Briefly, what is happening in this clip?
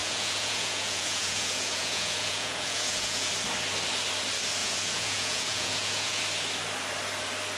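Electrolux canister vacuum cleaner running steadily with a low hum.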